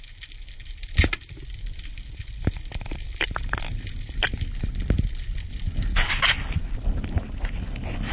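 A rubber-band speargun firing underwater: one sharp loud crack about a second in, followed by several lighter clicks and knocks, and a short rush of noise near the end.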